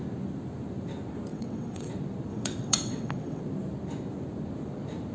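Light clinks of a steel spoon and bowls being handled, with two sharp clinks close together about two and a half seconds in, over faint ticking about once a second.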